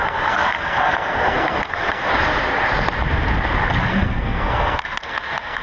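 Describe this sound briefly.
Hockey skate blades carving and scraping on rink ice while the skater is moving, with rushing wind on the body-worn camera's microphone.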